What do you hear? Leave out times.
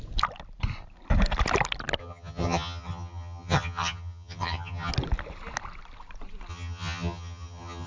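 Muffled underwater gurgling and sloshing through a camera housing, with scattered sharp clicks and knocks from handling the spear and a speared tuna.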